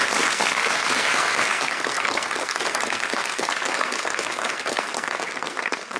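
Studio audience applauding, a dense patter of many hands clapping that slowly fades toward the end.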